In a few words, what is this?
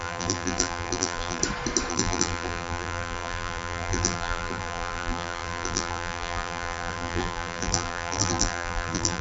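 computer mouse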